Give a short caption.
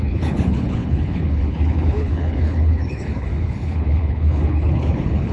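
Intermodal freight train of loaded well cars rolling slowly past under a speed restriction. Its wheels run on the rails with a steady rumble.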